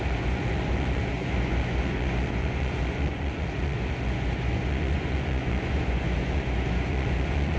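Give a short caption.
Pilot boat's diesel engine running steadily, a loud low hum with a fast, even pulse, heard beside its engine-room ventilation grille.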